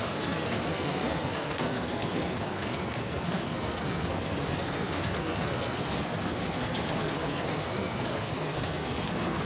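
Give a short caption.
Steady rain, an even hiss of falling rain with scattered faint drop ticks, used as the masking track of a subliminal recording.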